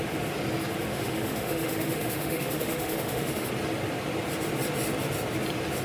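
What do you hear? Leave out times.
Graphite pencil scratching back and forth on paper in quick, fine shading strokes.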